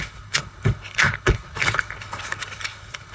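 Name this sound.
paper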